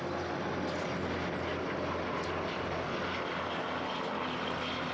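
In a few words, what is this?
engine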